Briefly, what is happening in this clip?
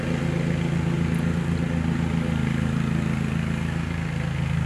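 Steady low engine hum, like a motor vehicle running nearby, holding on without a break.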